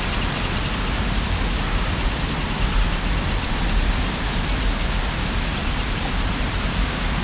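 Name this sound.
kindling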